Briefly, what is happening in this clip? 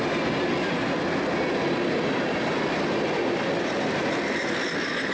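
A train of empty coal hopper cars rolling past close by: a steady loud rumble and rattle of steel wheels on the rails.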